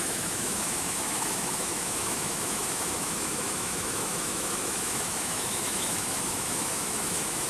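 Steady rush of a rocky mountain stream flowing over boulders, with an even high hiss over it.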